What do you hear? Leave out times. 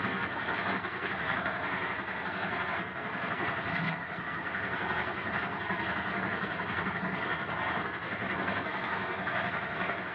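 Belt-driven brick crusher running loudly and steadily, its crushing chamber clattering as it breaks brick into fragments.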